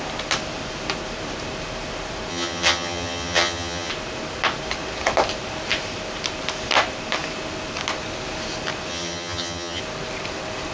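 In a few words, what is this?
clicks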